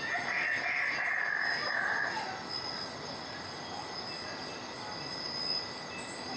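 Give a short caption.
Outdoor ambience: a steady high-pitched chirring like insects, with a few short bursts of bird chatter.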